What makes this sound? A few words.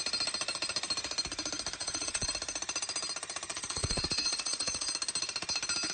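jackhammer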